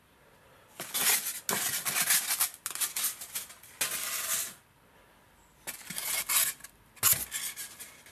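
Polystyrene foam packing sheets scraping and rubbing against each other and the wooden crate as they are pulled out by hand. There is a long stretch of scraping, then after a short pause a run of shorter scrapes and knocks.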